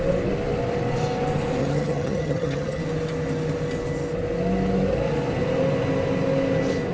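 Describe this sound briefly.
Case Maxxum 150 tractor engine running steadily under load while pulling discs, heard from inside the cab, with a constant whine over the engine note. Its pitch swells and dips several times.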